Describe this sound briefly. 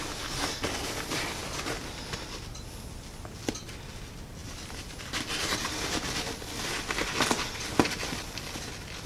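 Duct tape being torn into small pieces and handled on a fabric backpack: scattered rips, crinkles and small clicks, with rustling of the pack.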